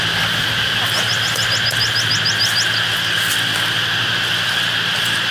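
A steady animal chorus held on a high pitch. Between a half and two and a half seconds in comes a quick run of about ten short, falling chirps, and two sharp clicks fall near the start of that run.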